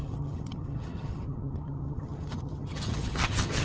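Jacket fabric rustling and rubbing over the microphone as glasses are tucked into a pocket, a quick run of scratchy brushes in the second half, over a low steady rumble.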